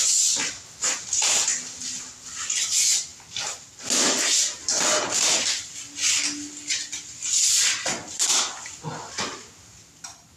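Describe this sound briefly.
Graco airless paint sprayer spraying oil-based primer.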